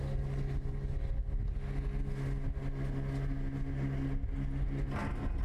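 Running noise inside a gondola cabin riding the haul rope: a steady low rumble with an even mechanical hum, changing near the end as the cabin passes a lift tower.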